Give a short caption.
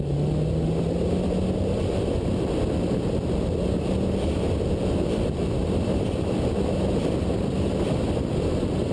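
Nissan SR20DET turbocharged four-cylinder engine of an autocross car, heard from inside the car.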